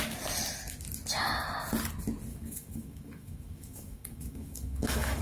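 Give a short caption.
Square of origami paper being folded and creased by hand, with a plastic ruler pressed and run along the folds: paper rustling and a few sharp clicks and taps.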